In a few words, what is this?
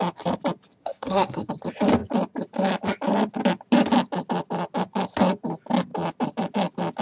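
rabbit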